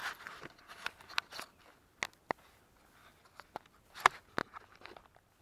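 Footsteps on dry leaves and grass: an irregular run of crunches and sharp crackles, the loudest about three and a half seconds in.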